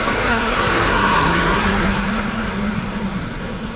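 Engine of a four-wheel drive passing close by on a dirt track: it grows louder, is loudest a second or two in, then fades as it goes by.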